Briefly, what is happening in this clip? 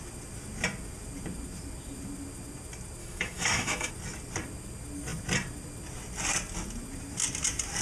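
White slatted wall vent grille being worked loose and pulled off its duct opening.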